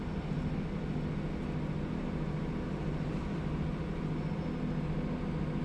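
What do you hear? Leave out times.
Scania L94UB single-deck bus heard from inside the passenger saloon while under way: a steady engine drone holding an even pitch, with road noise.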